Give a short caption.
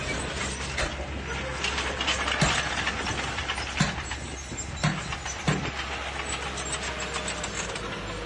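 Bulldozer's diesel engine running steadily.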